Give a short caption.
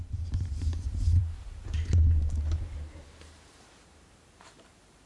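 Camera handling noise.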